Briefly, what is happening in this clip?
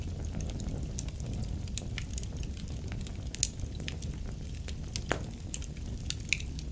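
Logs burning in a wood fireplace, crackling with scattered sharp pops over a low steady rumble of the flames.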